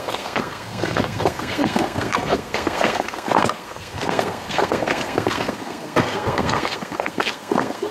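Footsteps of walkers on a sandy, gritty dirt track: uneven steps, roughly two a second.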